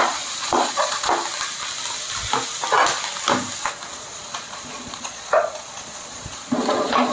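Diced onion and garlic sizzling in hot olive oil in a frying pan, just added to start the sauté, with scattered clicks and taps as a wooden spoon stirs them. The sizzle eases slightly about halfway through.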